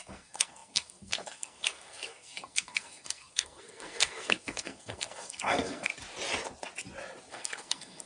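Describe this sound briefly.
Two people eating rice and curry with their hands: constant, irregular wet chewing and lip smacking, with fingers squishing and mixing rice on steel plates.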